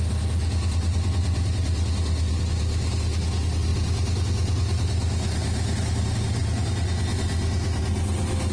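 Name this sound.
diesel locomotive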